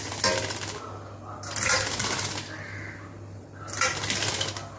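A myna bathing in a steel bowl of water, flicking its wings to splash in three quick bursts of rapid pattering and spray, with a steady low hum underneath.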